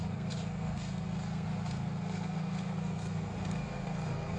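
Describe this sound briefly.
Heavy machinery engine idling steadily close by, a low constant hum.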